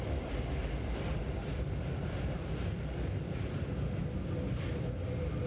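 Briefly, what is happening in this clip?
Metro train heard from inside the car, running on its rails: a steady, loud rumble and rattle of wheels and car body.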